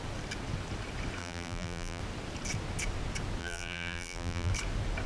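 Steady low wind rumble over open water at a boat's side, with scattered sharp clicks and a short hiss about three and a half seconds in.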